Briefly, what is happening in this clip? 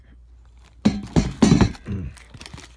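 Cardboard packaging being handled, pulled and torn: irregular rustling and scraping.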